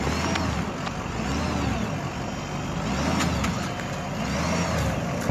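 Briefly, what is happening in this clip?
Heavy diesel dump truck engine running steadily at close range.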